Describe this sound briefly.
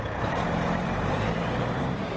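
Caterpillar 3406 turbo diesel of a 1998 International 9300 semi truck running, its engine note shifting in steps.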